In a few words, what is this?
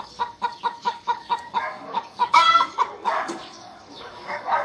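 chicken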